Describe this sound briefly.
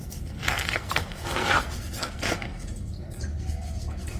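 Small fuel-filter water-separator parts being washed by hand in a steel bowl of diesel: sloshing and scrubbing.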